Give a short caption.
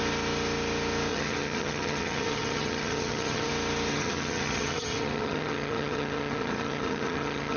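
Air spray gun with a 1.7 tip hissing as it sprays clear coat mixed with metal flake onto a motorcycle fuel tank, with a steady machine hum underneath.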